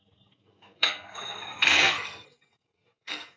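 Metal spoon scraping and clinking on a flat tawa, stirring cashews, almonds and pistachios as they roast in ghee. There is one longer scrape of about a second and a half, then two short clinks near the end.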